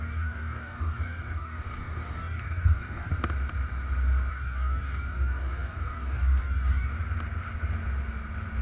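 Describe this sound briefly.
Snowmobile engine running at a steady cruise, heard from the machine itself, with wind rumbling on the microphone.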